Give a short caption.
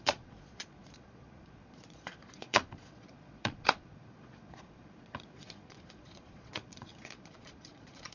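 Trading cards being handled at a table: faint, scattered clicks and snaps as cards are flipped, slid and set down.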